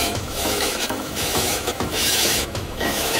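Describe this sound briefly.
Marker pen drawn along a spirit level on a steel barrel.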